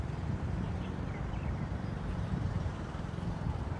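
Steady low outdoor rumble with a few faint high chirps.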